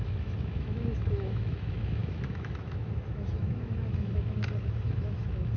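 Wind buffeting an outdoor microphone as a continuous low rumble, with a single sharp click about four seconds in.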